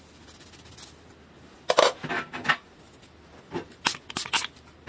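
Short scraping and rustling handling noises of a bicycle disc brake pad being rubbed in a cloth. They come in two quick groups of strokes, the first about one and a half seconds in and the second a couple of seconds later.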